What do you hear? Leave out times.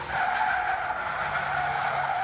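A car doing donuts: its tires squeal continuously while the engine revs up and down in repeated surges.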